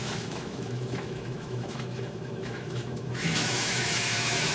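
Kitchen sink tap turned on about three and a half seconds in, water running steadily into the sink. Before that there is only faint, low kitchen noise.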